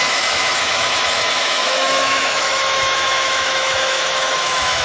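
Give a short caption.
Mafell LS103 chain mortiser running steadily as its chain cuts a mortise in an oak beam.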